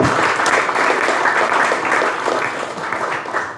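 Audience applauding at the end of a talk, a steady patter of many hands clapping that fades out near the end.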